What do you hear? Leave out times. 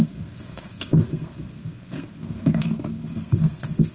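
A boy's short strained vocal sound and mouth noises right after downing a shot of pure lemon juice.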